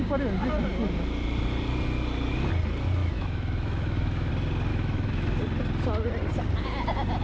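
Motorcycle engine running steadily, heard from the rider's seat while riding a rough dirt and stone track, with brief voices near the start and again near the end.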